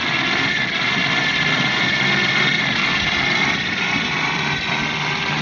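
Belt-and-pulley step-up drive with transmission spinning at speed, a steady whir with a high whine over a low hum.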